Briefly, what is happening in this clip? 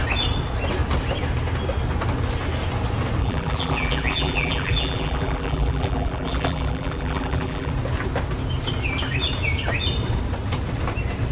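Steady rain with a low rumble underneath.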